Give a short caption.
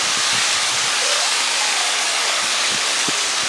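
Strong wind rushing through palm trees: a steady, loud hiss, with a few short low bumps of gusts hitting the microphone.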